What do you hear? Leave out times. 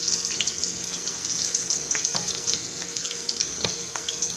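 Thin sweet potato slices frying in hot oil in a stainless steel skillet: a steady crackling sizzle, with a few light clicks as a metal spatula turns the slices against the pan.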